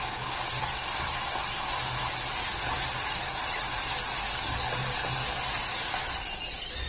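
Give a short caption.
Rosette-shaped khvorost dough frying in a small pot of hot oil: a steady, gentle sizzle, with a few short knocks as the wooden spatula and stick touch the pot.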